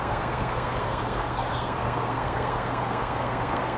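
Steady outdoor ambience: an even background noise with a constant low hum, and a few faint, short high chirps in the first half.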